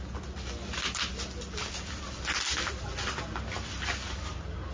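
Plastic parcel wrapping rustling and tearing as it is pulled open by hand, in two loud crinkly bursts, about a second in and about two and a half seconds in.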